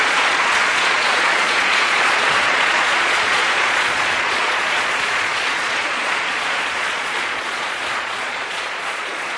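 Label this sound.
audience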